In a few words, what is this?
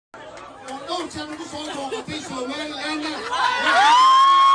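crowd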